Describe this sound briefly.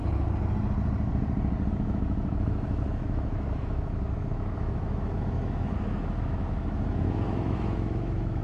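Triumph Tiger Explorer 1200's three-cylinder engine running as the motorcycle rides along a lane.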